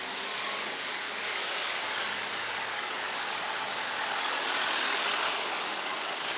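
Road traffic going by on a city street, a steady rush of passing cars. About four and a half seconds in it swells as a small truck passes close by.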